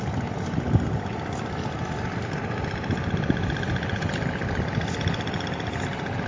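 Boat engine running steadily, a low continuous rumble.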